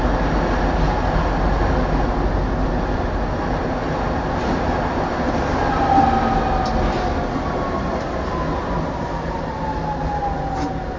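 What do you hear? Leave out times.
Tram running on its rails with a steady rumble and an electric traction-motor whine.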